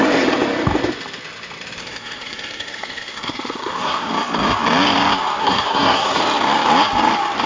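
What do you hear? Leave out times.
Dirt bike engine running under load up a rocky trail, with scattered knocks and clatter over the rocks.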